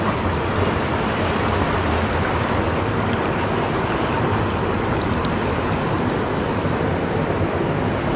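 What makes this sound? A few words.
stream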